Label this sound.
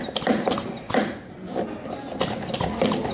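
vacuum pump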